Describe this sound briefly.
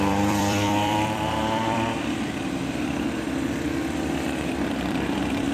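Mini GP racing motorcycles' small engines revving up and down over and over.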